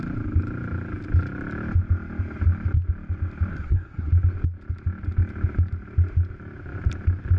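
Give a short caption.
Racing quad's engine running hard under the rider, its pitch climbing and dropping as it revs and shifts.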